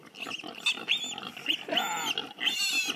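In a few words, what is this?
piglet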